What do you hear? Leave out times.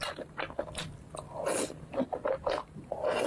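Close-miked biting and chewing of spicy grilled sweet-potato starch sheets (kao tiao pi) off skewers: a dense, irregular run of short mouth clicks and smacks.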